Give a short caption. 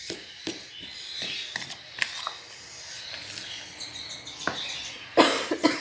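A fork stirring a crumbly egg-food mix of farinhada, chopped boiled egg and corn in a pan, with quick scraping clicks.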